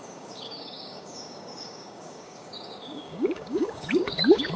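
Liquid gurgling and bubbling in a cauldron, starting about three seconds in and growing louder, over faint bird chirps.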